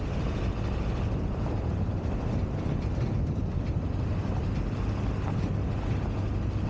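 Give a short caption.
Ford F-250 pickup driving on a gravel road.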